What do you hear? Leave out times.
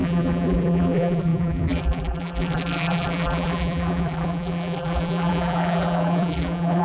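A vehicle's engine running steadily under road and traffic noise while riding along a street, with swells from passing traffic.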